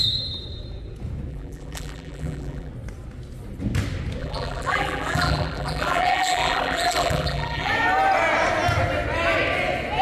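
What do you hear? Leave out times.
Volleyball rally in a large, echoing gym: players' voices calling out over one another and the ball thudding off hands and the floor.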